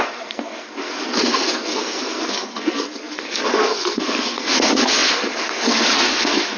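Corrugated cardboard rustling and scraping in several bursts, with a few sharp knocks, as an inner box is worked loose and slid out of a shipping box.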